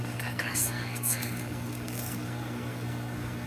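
Steady low hum of a saltwater aquarium's pump equipment, with a few whispered words in the first half.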